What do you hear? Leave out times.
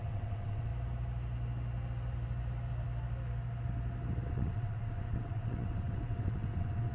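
Water taxi's engine running steadily as the boat crosses the lake.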